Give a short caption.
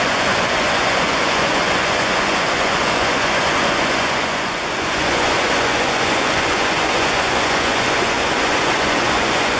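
Waterfall rushing: a steady, even roar of falling water.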